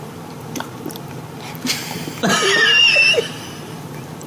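A baby's brief, high-pitched vocal outburst about two and a half seconds in, opening with a sharp click, his reaction to the taste of peach baby food. A few faint clicks come before it.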